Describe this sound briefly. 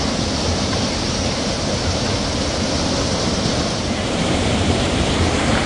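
A steady rushing noise with no distinct events. Its high hiss changes abruptly several times, as if the recording cuts between takes.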